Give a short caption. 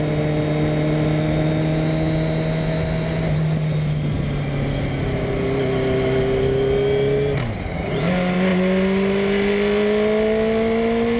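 Yamaha sport bike engine running under a steady rush of riding wind. Its pitch holds level.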